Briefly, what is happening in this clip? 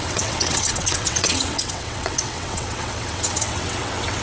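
Bread patties sizzling as they deep-fry in hot oil in a metal pan, with a slotted spoon clicking and scraping against the pan as they are turned and lifted out. A steady low hum runs underneath.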